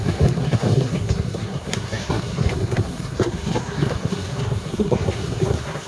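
Wind buffeting the microphone as a low, gusting rumble, with irregular small splashes and knocks of water.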